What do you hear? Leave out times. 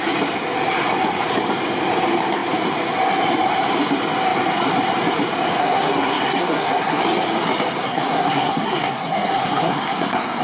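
A train running past on the line, its wheels clicking over the rail joints in a steady stream of clicks for about half a minute.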